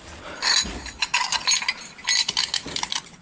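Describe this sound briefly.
Ceramic bowls and plates clinking and knocking together in gloved hands as they are picked up and stacked, in many short separate clinks, among the shuffle of cardboard boxes.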